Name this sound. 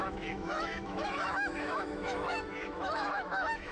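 goose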